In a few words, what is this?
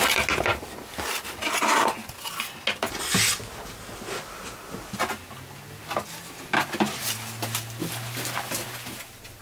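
hand tool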